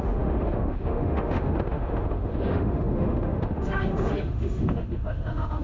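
Wind rushing over the microphone on a moving motor scooter, a dense low rumble throughout, with voices talking over it from about four seconds in.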